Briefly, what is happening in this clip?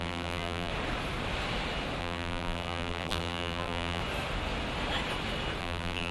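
Car assembly line machinery: a steady din of air and motors.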